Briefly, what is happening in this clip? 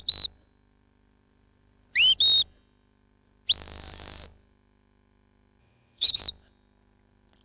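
Sheepdog handler's whistled commands to a working dog.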